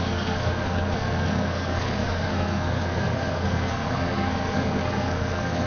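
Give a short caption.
Green liquid rust remover poured in a steady thin stream from a plastic bottle into a plastic measuring jug, trickling continuously without a break.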